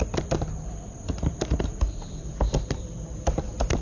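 Computer keyboard keys being typed, a quick irregular run of light key clicks.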